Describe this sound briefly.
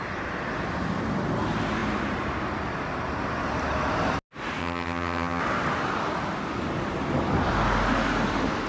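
Road traffic: cars passing one after another, each swelling and fading, with a few faint bird chirps.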